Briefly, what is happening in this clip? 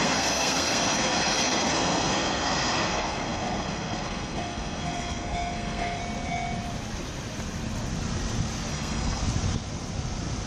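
Two Nishitetsu electric trains, an 8000 series and a 5000 series, passing each other through a level crossing.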